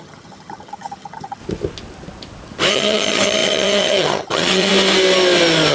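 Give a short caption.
Skil 2248 4.8 V mini cordless screwdriver's motor whining as it turns a screw in a wood block, on a battery at about 40–50% charge.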